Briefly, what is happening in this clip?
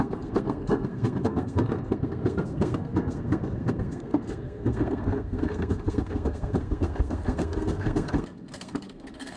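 Summer toboggan sled running down a stainless-steel trough track: a continuous rumble with dense rattling and clacking as the sled rolls through the metal channel.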